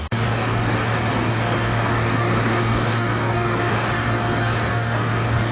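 Fire truck engine running steadily with a low hum, driving the hose pump. A fraction of half a second in, the hum steps abruptly to a louder, slightly higher steady drone.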